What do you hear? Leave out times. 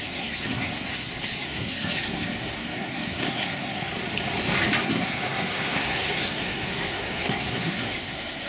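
Steady low hum of an idling engine.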